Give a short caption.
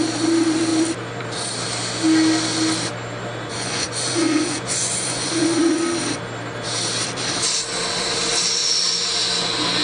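Epoxy resin blank being turned on a wood lathe with a hand-held turning tool: a hissing, scraping cut over the lathe's steady motor hum, stopping briefly a few times as the tool is lifted off and set back on.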